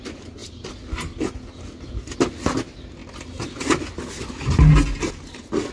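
Scattered clicks and knocks of hand work on a flat tire, with one heavy thump about four and a half seconds in.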